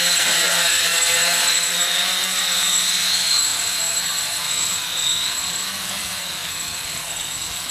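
Homemade 450-size quadcopter's four electric motors and propellers whirring with a steady high buzz while it hovers. The sound drops a little about one and a half seconds in and fades slowly after that as the drone moves away.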